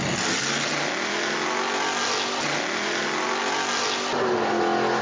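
Drag racing car engine accelerating hard down the strip. Its pitch climbs for about four seconds, then drops suddenly.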